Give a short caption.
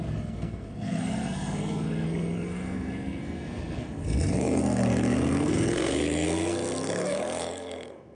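Ford Mustangs pulling out onto the road and accelerating hard, their engines revving up in several rising pulls through the gears.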